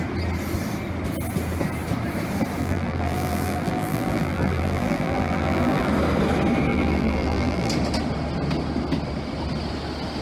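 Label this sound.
diesel train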